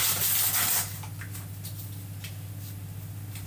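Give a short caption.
Plastic biscuit-packet wrapper crinkling and rustling as Jammy Dodger biscuits are taken out of it, in two spells.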